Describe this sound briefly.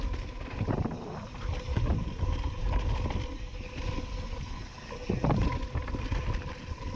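Mountain bike descending a dirt trail at speed: wind rush on the helmet camera and knobby tyre noise rise and fall with speed, broken by short knocks and rattles as the bike goes over bumps, over a faint steady hum.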